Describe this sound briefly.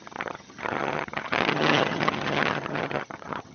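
Motorcycle riding with wind buffeting the helmet-mounted camera's microphone over the engine running.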